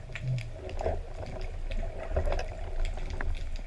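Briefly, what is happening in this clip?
Underwater ambience picked up by a camera in its waterproof housing: a steady rush of water full of small clicks and crackles.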